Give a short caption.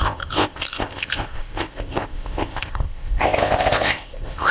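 Raw watermelon radish being bitten and chewed: steady crisp crunching.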